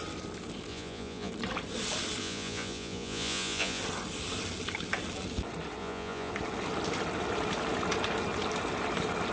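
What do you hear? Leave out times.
Potato and tomato masala sizzling in a hot non-stick kadai, stirred with a melamine spoon that clicks and scrapes on the pan.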